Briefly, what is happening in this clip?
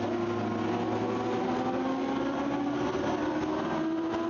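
Racing motorcycles on a circuit, their engines running hard at high revs. Several engine notes overlap and rise slowly in pitch as the bikes accelerate.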